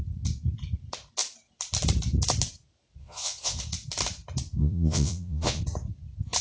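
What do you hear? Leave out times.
Open wood fire crackling, with many irregular sharp pops and snaps, over a low rumble that comes and goes.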